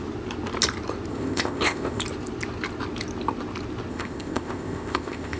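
A person chewing a mouthful of wagyu steak, with scattered light clicks.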